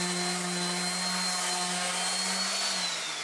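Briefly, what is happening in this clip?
DeWalt 125 mm random orbit sander running steadily on a wooden seat.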